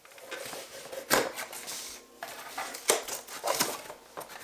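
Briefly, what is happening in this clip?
A cardboard shipping box being unpacked by hand: cardboard and packaging rustling, with several sharp knocks and taps as the box and items are handled on the countertop.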